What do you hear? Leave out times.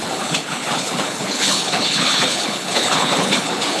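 Automated assembly cell with Fanuc picking robots running: a steady clatter of many small mechanical clicks and rattles from the robots, conveyor and assembly machine as plastic parts are picked and placed.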